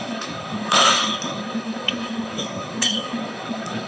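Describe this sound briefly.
Metal fork and spoon clinking and tapping against a dish while eating: a series of light ticks.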